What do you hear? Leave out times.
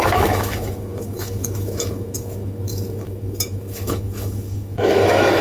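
Kitchenware handling.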